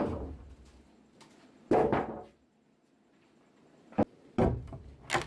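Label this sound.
wood knocking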